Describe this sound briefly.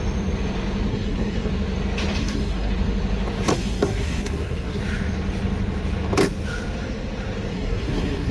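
Truck engine running with a steady low rumble.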